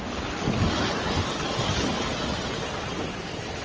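River water rushing and splashing, with wind buffeting the microphone; loudest about a second in.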